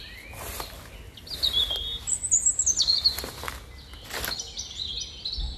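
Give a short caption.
Plastic sheeting rustling and crinkling as it is handled and lifted off a bed of succulents, in two long stretches, with small birds chirping throughout.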